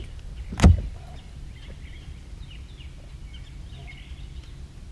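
A sharp thump about a second in, then faint birds chirping over a low steady rumble.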